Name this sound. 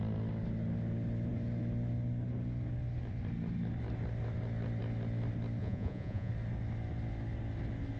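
motorcycle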